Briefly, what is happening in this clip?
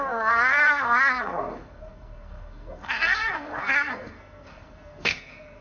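Lion cub crying out in wavering, mewing calls.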